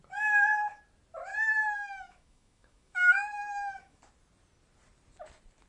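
Domestic cat meowing: three long, loud calls in a row, each about a second long, then a short faint one near the end. The cat is calling for another cat it is trying to get to.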